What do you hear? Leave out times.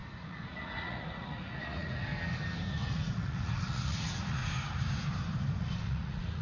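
Jet airliner's engines at takeoff thrust as it accelerates down the runway and lifts off, a deep rumble with a rushing roar and a thin whine that drifts slightly lower in pitch.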